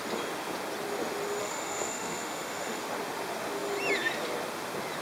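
Stainless-steel passenger carriages of a long-distance train rolling past, a steady rumble and rush of wheels on rail.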